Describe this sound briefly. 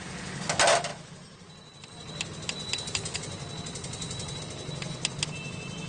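Socket wrench on a long extension tightening the connecting-rod cap bolts from under a Tata Indica V2 engine, with scattered clicks. A steady rumble of traffic runs underneath.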